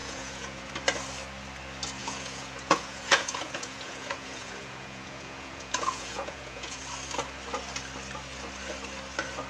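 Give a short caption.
Metal ladle stirring chicken kare-kare in a stainless steel pot, clinking and scraping against the pot at irregular intervals, over a steady low hum.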